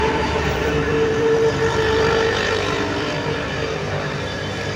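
John Deere 5310 tractor's diesel engine idling steadily, a low even pulse under a constant hum.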